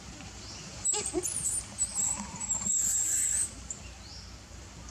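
Baby macaque squealing, a run of high-pitched, wavering squeals starting about a second in and lasting about two and a half seconds: distress cries of an infant being pushed off by its mother.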